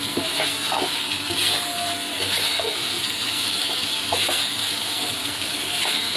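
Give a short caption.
Thick semolina halwa sizzling in ghee in a metal kadai while a metal spatula stirs and scrapes it, with a few light clicks of the spatula against the pan. The halwa has thickened and is nearly done.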